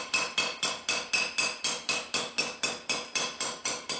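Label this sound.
hammer and anvil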